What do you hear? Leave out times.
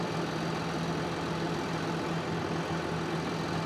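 Farm tractor diesel engines running steadily while packing a silage clamp.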